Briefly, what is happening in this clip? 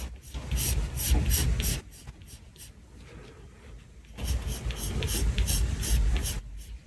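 Graphite pencil sketching on paper: a run of short separate strokes.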